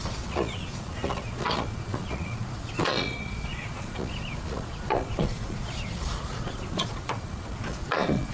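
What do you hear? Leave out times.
Metal winch hook being handled and hooked up at the front of a pickup. There are scattered sharp clinks and knocks.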